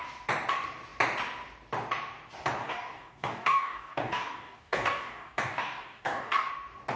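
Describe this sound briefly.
Table tennis rally.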